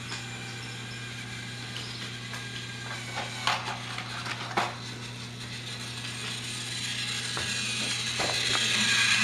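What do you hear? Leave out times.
Battery-powered toy Thomas the Tank Engine running on plastic track: the small motor whirs with a steady high whine while the wheels rattle over the track.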